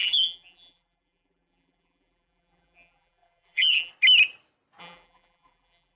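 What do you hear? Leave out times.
Sooty-headed bulbul (kutilang) calling.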